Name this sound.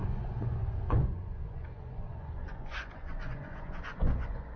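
car door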